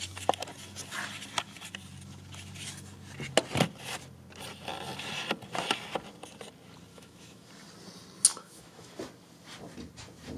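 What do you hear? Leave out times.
Handling noise from a camera being held and moved about: rubbing and brushing against the microphone with scattered knocks and clicks, a few sharp ones.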